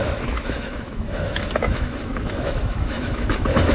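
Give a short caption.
Mountain bike rolling fast down a dirt singletrack: tyre noise and the bike rattling and clattering over bumps, with many short knocks throughout and wind rumbling on the microphone.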